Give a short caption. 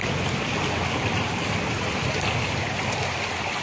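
Shallow mountain stream flowing over a gravel bed.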